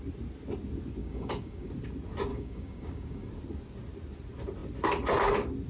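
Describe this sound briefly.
Cardboard packaging being handled: a few light taps and clicks.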